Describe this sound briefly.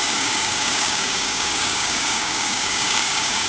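Electric soybean and pea peeling machine running steadily: a constant motor-and-blower drone with two steady hum tones over a rushing noise.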